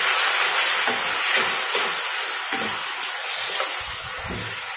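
Onion-and-spice masala frying in hot mustard oil in a steel kadhai, a steady sizzle, with a spatula scraping the pan as ginger-garlic paste is stirred in. The sizzle eases a little toward the end and cuts off just before it.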